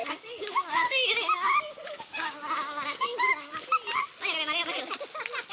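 Men's voices yelling and shrieking wildly without words: wavering, high-pitched cries in quick succession, some of it laughter-like.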